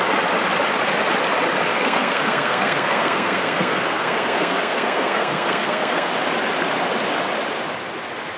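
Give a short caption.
River rapids rushing.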